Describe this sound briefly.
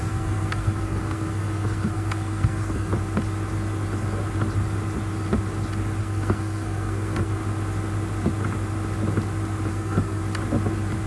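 Steady low electrical hum with fainter higher tones, the room's background noise.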